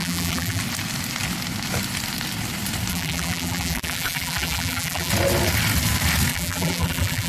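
Pasta sizzling and crackling in a frying pan on the stove, a steady fine crackle that gets suddenly louder about halfway through.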